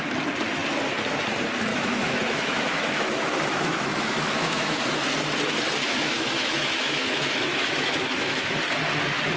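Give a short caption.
4mm-scale model train, a tank locomotive pulling coaches, running along the layout's track.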